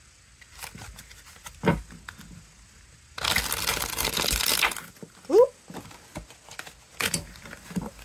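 A flexible tarot deck riffle-shuffled by hand: a rapid burr of cards flicking together for about a second and a half near the middle, with scattered taps and clicks of the cards being squared and handled before and after.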